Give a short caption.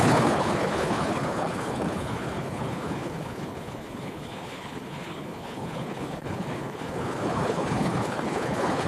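Ocean surf breaking and surging against rocks, with wind noise on the microphone.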